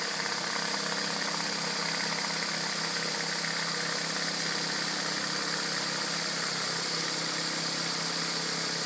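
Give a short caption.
Gas-engine pressure washer running steadily, with the hiss of high-pressure water spraying from a rotary surface cleaner onto roof tiles.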